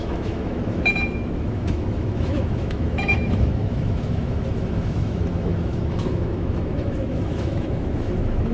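Scania K230UB bus's five-cylinder diesel engine running, heard from inside the passenger cabin as a steady low rumble. Two short, high beeps sound about half a second in and again about two and a half seconds in.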